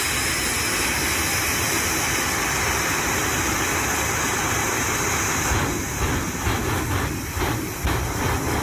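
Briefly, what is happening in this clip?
Jet-powered fire truck's jet engines running at a steady, loud roar.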